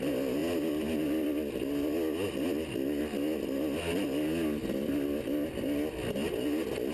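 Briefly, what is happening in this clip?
Off-road motorcycle engine under constant throttle changes, its pitch rising and falling again and again as the bike is ridden along a dirt trail.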